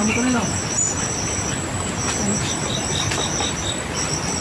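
Insects chirping: a faint, high-pitched train of rapid chirps repeating a few times a second, with short breaks, over a steady thin high whine.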